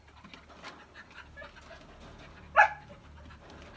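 A dog gives one short, sharp bark or yelp about three seconds in, over faint scattered ticking and rustling.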